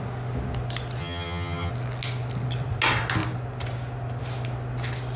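A few sharp clicks, the loudest about three seconds in and followed by a brief scrape, over a steady low electrical hum.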